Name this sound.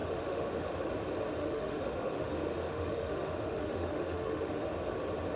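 electric kettle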